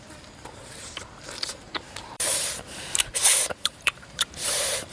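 Close-up eating sounds: roasted chicken being torn apart by hand and chewed. Scattered small wet clicks, then three louder crackling, hissing bursts from about two and a half seconds in.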